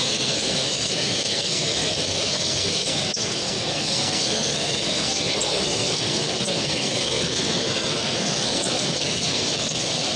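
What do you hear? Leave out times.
Chorus of many caged canaries and finches singing and chirping at once: a steady high twittering.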